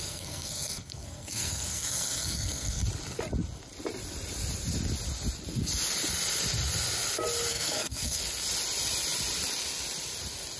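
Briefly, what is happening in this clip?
Marinated chicken pieces sizzling on a charcoal grill grate over hot coals, with scattered crackles and pops through the hiss.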